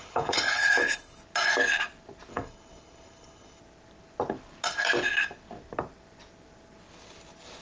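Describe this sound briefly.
Cutlery clinking and scraping on ceramic plates as food is served and curry sauce is spooned out: scattered light clicks and several short scrapes.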